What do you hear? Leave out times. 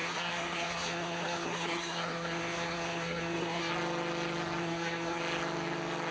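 Helio Courier single-engine propeller airplane climbing overhead after takeoff, its piston engine and propeller running with a steady pitched hum that grows slightly louder.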